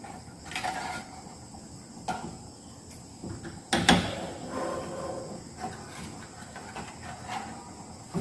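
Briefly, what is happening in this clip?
A spatula stirring and scraping in a frying pan, with a few sharp knocks of the utensil against the pan.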